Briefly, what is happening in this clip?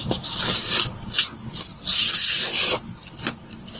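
A sheet of origami paper being folded and creased by hand: three longer stretches of dry rubbing as fingers run along the folds, with short paper crinkles and clicks in between.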